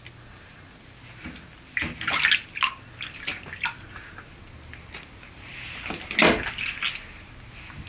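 Soapy water splashing and sloshing in a shallow glass dish as a Silkie chicken is washed by hand, in irregular bursts starting about two seconds in. About six and a half seconds in comes one sharp knock, the loudest sound.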